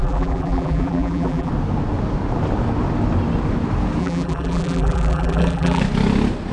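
City street traffic: a motor vehicle running close by, a steady low rumble, with a few short clicks about five and a half seconds in.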